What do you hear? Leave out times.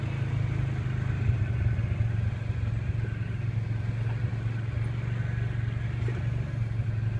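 Off-road vehicle engine running steadily as it travels a rough dirt trail, its low drone easing and picking up slightly now and then, with the vehicle rattling over the bumps.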